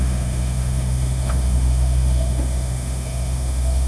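Steady low machine hum with an even hiss, from equipment running without a break.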